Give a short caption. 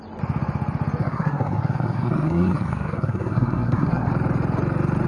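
Hero Splendor Plus single-cylinder four-stroke engine running as the motorcycle rides along a street.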